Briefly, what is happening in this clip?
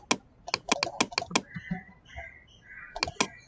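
Computer keyboard keystrokes and mouse clicks: sharp clicks in irregular bunches of two to six.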